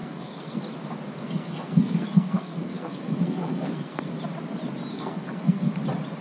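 Many small birds chirping in quick, short falling notes over a steady high hiss, with several louder low bursts, perhaps clucks, scattered among them.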